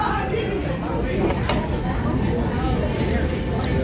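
Murmur of diners' voices chattering in a busy restaurant room, with one light click partway through.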